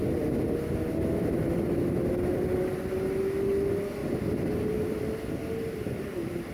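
Low rumble and hum from a standing Electroputere 060-EA (LE5100) electric locomotive, with a steady tone that rises slowly in pitch and fades out near the end.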